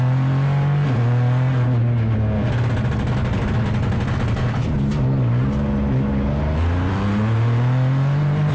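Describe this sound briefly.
Opel Corsa Rally4's turbocharged three-cylinder engine heard from inside the cockpit at full stage pace, revving up and falling back again and again through quick gear changes and lifts as the car brakes and accelerates between corners.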